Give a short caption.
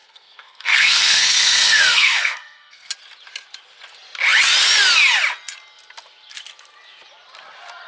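DeWalt DCS578 60V FlexVolt cordless circular saw triggered in seven short bursts while cutting through thin dry branches. Each time the motor's whine rises as the blade spins up and drops quickly as the electric brake stops it. Between the cuts there are faint clicks and rustling of twigs.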